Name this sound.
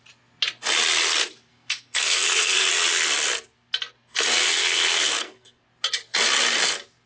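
electric ratchet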